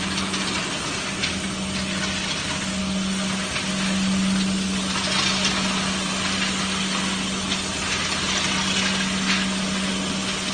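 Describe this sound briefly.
Factory machinery running with a steady low hum over a noisy hiss, with a few sharp knocks.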